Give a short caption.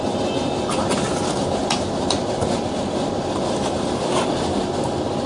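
Fabric of clothing pressed and rubbing against the camera's microphone, giving a steady muffled rumble.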